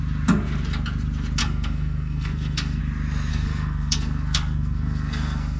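Small tractor engine running steadily at an even speed after being jump-started, with a few scattered clicks over it.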